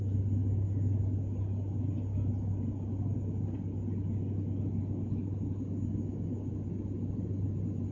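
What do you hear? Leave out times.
Turboprop airliner heard from inside the cabin during the climb after takeoff: a steady deep propeller drone over a broad rumble.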